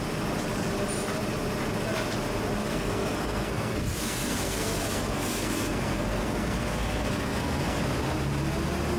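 Workshop machinery running with a steady low hum, with a burst of hissing about four seconds in.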